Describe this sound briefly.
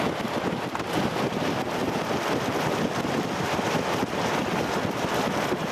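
Steady road and wind noise of a vehicle driving along a highway, with wind buffeting the camcorder microphone.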